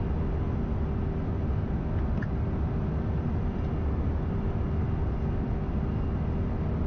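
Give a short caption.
Steady cockpit noise of an Airbus A320 in flight: a constant rumble of engines and airflow, with a few faint steady whining tones over it.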